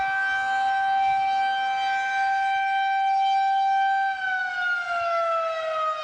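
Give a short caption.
Federal Signal 2001-130 rotating electromechanical outdoor warning siren sounding its steady alert tone for a weekly test, its loudness swelling and dipping slightly as the horn turns.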